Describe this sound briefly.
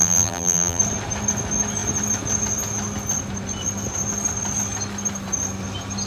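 Caterpillar D6R XL bulldozer's diesel engine running under working load.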